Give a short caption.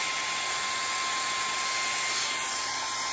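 Heat gun running steadily: a constant rush of fan air with a steady high whine.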